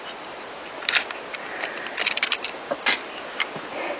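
Sharp metallic clicks from handling a Taurus G2C 9 mm pistol while loading a single round: three distinct clicks about a second apart, with fainter ticks between them.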